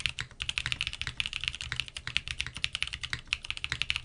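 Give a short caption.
Continuous fast typing on an Equalz Zer0.9 mechanical keyboard with a polycarbonate plate, linear Gateron Milk switch housings with Kailh Black stems and 67 g JWK springs, and ePBT keycaps, with no dampening. The keystrokes come as a steady, dense stream of soft clacks.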